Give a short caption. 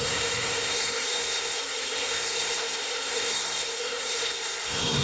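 Handheld electric rotary tool running at high speed with a small porting bit, grinding metal off a motorcycle brake pedal arm.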